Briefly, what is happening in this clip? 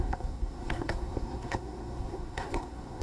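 Scattered sharp clicks from a computer being operated, about eight in all, several in quick pairs, over faint room noise.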